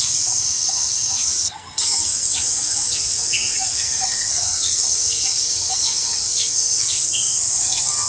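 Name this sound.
insects and birds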